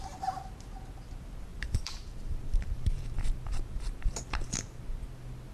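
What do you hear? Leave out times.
Hands handling small plastic cosmetic containers and a plastic toy cup: scattered sharp clicks and taps.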